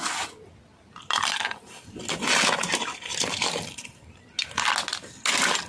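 Ladle scooping cooked crabs in coconut-milk sauce out of a steel pot. The shells clatter and crunch against the metal in several short bursts with pauses between them.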